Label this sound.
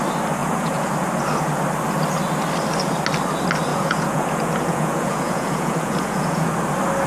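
spork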